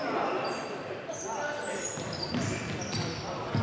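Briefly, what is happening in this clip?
Futsal play on a sports-hall floor: the ball being kicked and thudding on the boards, short high squeaks of shoes on the wooden court, and players shouting to each other, all echoing in the large hall.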